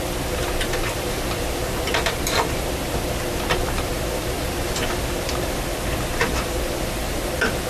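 Irregular small metallic clicks and snips of hand pliers working on wire leads inside a vintage tube radio chassis, the sharpest about seven and a half seconds in, over a faint steady hum.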